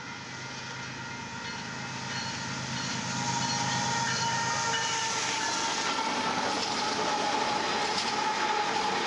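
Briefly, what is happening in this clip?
Union Pacific freight train passing close by.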